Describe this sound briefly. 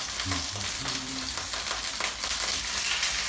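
Cod fillets sizzling steadily as they fry in oil in a frying pan, with scattered light clicks and knocks.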